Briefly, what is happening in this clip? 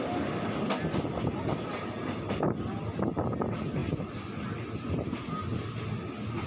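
State Railway of Thailand diesel train running, heard from on board, with its wheels clicking over rail joints.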